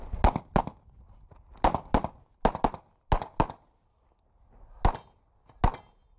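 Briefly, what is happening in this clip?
Semi-automatic pistol fired rapidly, about two dozen shots, mostly as quick double taps, with short pauses between groups of shots.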